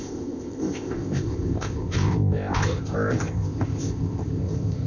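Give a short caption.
Clicks, knocks and clatter of a convection microwave oven's door and a metal baking pan being handled as the pan is lifted out of the oven and carried.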